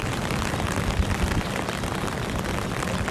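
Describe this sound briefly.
Light rain pattering, with scattered drops ticking, over a low distant hum.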